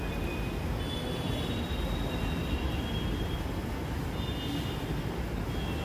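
Steady low rumbling background noise with no speech, with a few faint, thin high-pitched tones that come and go.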